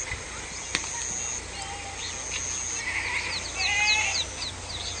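Rural outdoor ambience: a steady low rumble, with a short wavering bleat from a farm animal about two-thirds of the way through and a quick run of small bird chirps around it.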